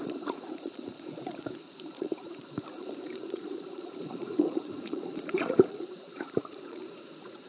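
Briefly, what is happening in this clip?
Muffled water noise heard through a camera held underwater.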